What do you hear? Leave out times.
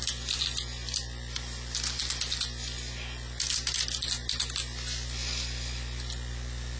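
Computer keyboard typing in short flurries of keystrokes.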